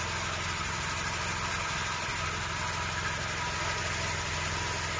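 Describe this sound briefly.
Small gasoline engine of a homemade bandsaw sawmill running steadily with its blade turning.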